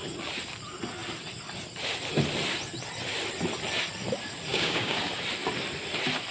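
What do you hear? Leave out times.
Insects chirring steadily at a high pitch, with rustling of grass and leaves and soft footsteps as someone walks through garden vegetation.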